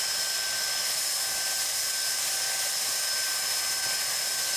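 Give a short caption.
Rolls-Royce Spey turbofan engines of a Hawker Siddeley Nimrod running steadily on a static ground run.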